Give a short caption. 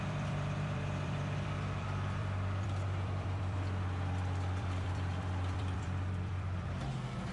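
Fendt Favorit 611 LSA's six-cylinder diesel engine running steadily under load while pulling a seed drill, heard from inside the cab.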